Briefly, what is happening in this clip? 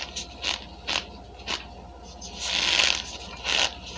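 Fingers rubbing, scraping and tapping on a hand-held canister of potato starch close to the microphone, a run of short scratchy strokes.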